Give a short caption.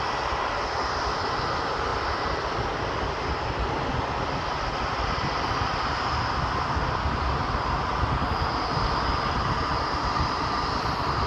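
Jet airliner engines running at high power on the runway, a steady whining jet noise.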